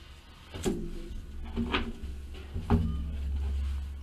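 Cardboard trading-card boxes being handled and set down, with three sharp knocks about a second apart over a low handling rumble.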